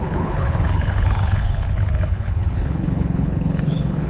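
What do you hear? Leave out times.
Steady engine and road noise of a vehicle driving through city traffic, with the sound of other vehicles rising and fading as they pass.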